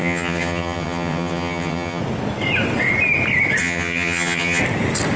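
Near-quiet woodland with a faint bird call about two and a half seconds in: a short, chirping phrase lasting about two seconds.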